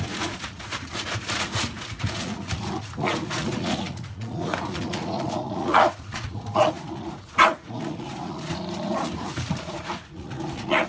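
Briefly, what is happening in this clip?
Two American Staffordshire Bully puppies play-fighting.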